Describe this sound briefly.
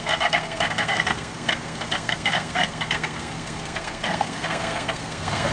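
A 4x4 SUV's 3-litre V6 engine idling and working at low revs as the vehicle crawls over a rock ledge.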